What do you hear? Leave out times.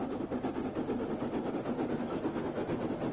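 Highland Railway Jones Goods 4-6-0 steam locomotive hauling a mixed train of goods vans: a steady, rapid chuffing together with the rolling of the train.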